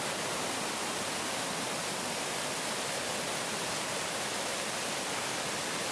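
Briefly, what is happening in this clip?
River in spate after heavy rain: floodwater rushing over rapids, a steady hissing rush of white water with little low rumble.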